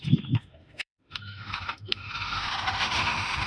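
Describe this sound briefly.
Remote-control toy car driving over gritty dirt, its plastic wheels crunching and scraping on the grit.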